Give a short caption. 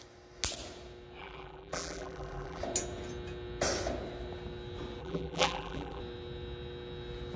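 Miller MIG welder laying short, stop-start tack welds: a series of uneven bursts of crackle and popping.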